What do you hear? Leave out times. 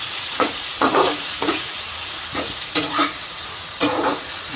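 Chopped onions sizzling in hot oil and butter in a pan, with a spatula stirring them and knocking against the pan about a dozen times.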